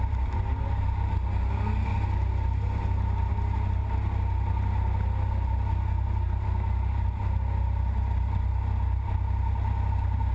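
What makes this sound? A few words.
motorcycle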